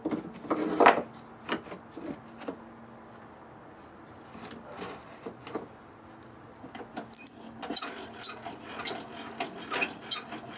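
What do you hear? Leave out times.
Steel semi-truck oil filter being twisted by hand on a wooden board against a clamped marker tip, marking a cutting line. First come scattered knocks and scrapes.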